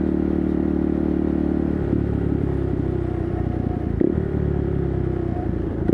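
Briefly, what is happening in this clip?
KTM 390 Duke's single-cylinder engine riding under load through an SC-Project exhaust with the dB killer removed.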